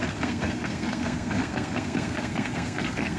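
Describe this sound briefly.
Combine harvester running with its unloading auger pouring barley into a trailer: a steady engine drone under a dense hiss of falling grain, with a fast, even pulsing.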